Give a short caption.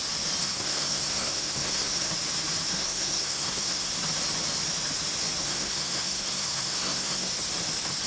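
Motor-driven grain rescue auger running steadily, drawing corn up and pouring it out of its discharge: a loud, even hiss with a faint, wavering high whine from the drive.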